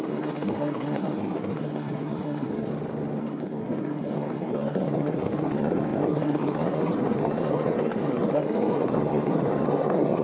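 Lockheed XH-51 helicopter in flight: a steady rotor and engine drone that grows gradually louder.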